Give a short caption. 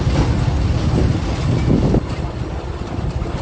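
Diesel freight train passing close by.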